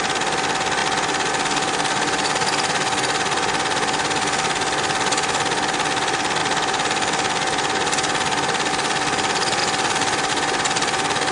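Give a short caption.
Cine film projector running: a steady mechanical whirr with a constant hum that does not change.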